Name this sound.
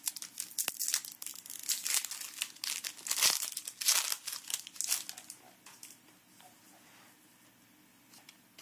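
card pack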